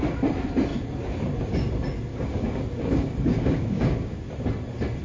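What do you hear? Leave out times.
Joshin Electric Railway electric train running, its wheels clicking over rail joints under a steady rumble.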